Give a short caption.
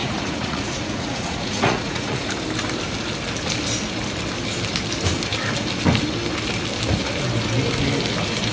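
Ham and egg frying on a tabletop grill plate over a small burner.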